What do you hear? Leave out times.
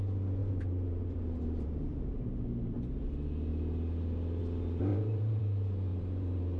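Drift car's engine revving up and down over and over with tyre noise while drifting.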